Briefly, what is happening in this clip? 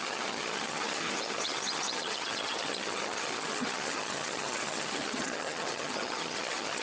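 River water rushing steadily.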